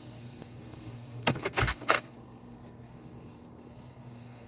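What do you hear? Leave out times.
Steering servo on a Traxxas TRX4 RC crawler chattering: a faint steady buzz.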